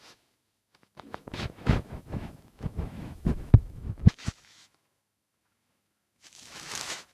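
Phone handling noise: a run of dull thumps and rubbing on the microphone as the phone is moved about and set down, lasting about three seconds from half a second in, then two short rushes of noise near the end.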